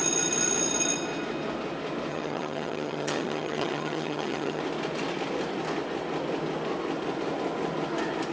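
An electric school bell rings with a steady tone that stops about a second in, followed by a steady rumbling noise.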